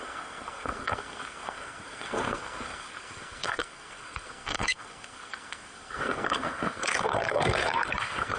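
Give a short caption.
Seawater sloshing and lapping around rocks close to a camera held at the waterline, with a few sharp knocks.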